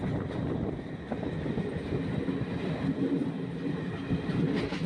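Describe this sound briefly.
Moving express passenger train, heard from the side of a coach: the steady rumble and rush of the train running along the track.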